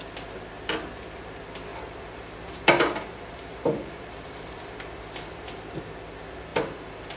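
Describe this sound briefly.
Metal spoon pressing and prodding wet, dye-soaked yarn in a stainless steel pan: irregular soft squishes and light clicks of spoon on steel.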